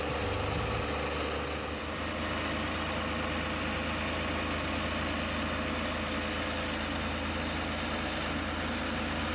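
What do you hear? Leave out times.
Diesel engine of a John Deere tractor running steadily while the tractor is stuck in deep mud.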